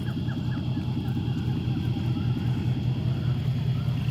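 Car engine running steadily, a continuous low rumble.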